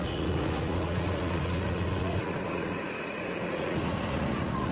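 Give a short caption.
Compact street-sweeper vehicle running, its engine humming steadily while its rotating side brushes scrub the road with a hiss.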